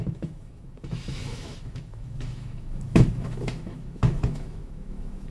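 Aluminium microphone carry case being handled and turned over in the hands: a soft scrape against its surface about half a second in, small clicks, then two sharp knocks about a second apart near the middle.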